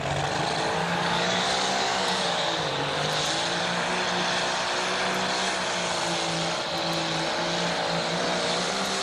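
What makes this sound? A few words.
tractor engine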